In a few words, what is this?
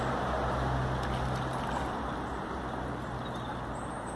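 engine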